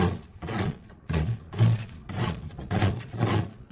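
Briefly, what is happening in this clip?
Metal spoon scraping and gouging thick, packed frost off a freezer wall in repeated, uneven strokes.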